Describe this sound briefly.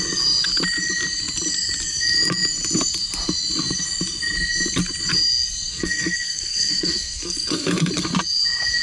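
Water sloshing and splashing in irregular swishes and knocks.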